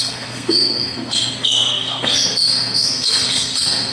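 Several short, high squeaks of court shoes on a squash court floor, with a few light knocks in between.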